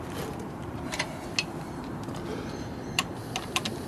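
The 1961 Harley-Davidson XLCH Sportster's ironhead V-twin running steadily at idle, with a few light metallic clicks as the clutch lever is handled.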